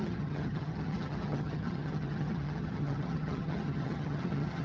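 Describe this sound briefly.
Steady road and engine noise inside a car cruising on a highway: a low drone from the engine and tyres with a faint hiss above it.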